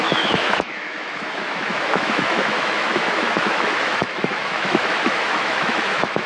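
Steady outdoor hiss with scattered small clicks and crunches as a macaque bites and chews a soft fruit close by. A brief high falling squeak comes near the start.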